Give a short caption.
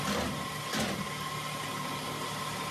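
Steady drone of a running workshop motor, with a few fixed tones over a noise floor.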